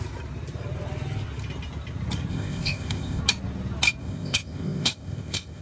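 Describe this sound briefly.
Hand hammer striking an axe head on a steel anvil block, with metallic clinks.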